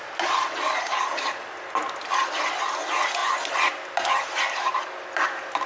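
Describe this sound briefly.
A spoon stirring thick, chunky tomato sauce in a frying pan: wet sloshing and scraping against the pan, with scattered short clicks.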